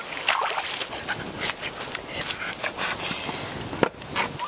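Shallow stream water splashing and sloshing around someone wading, in irregular bursts, with a single sharp click about four seconds in.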